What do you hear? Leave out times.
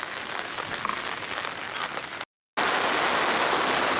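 Heavy rain pouring down steadily, an even hiss of falling water.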